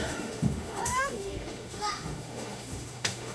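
Children's voices chattering in a hall, with a high child's voice rising in pitch about a second in and again shortly after. There is a sharp click near the end.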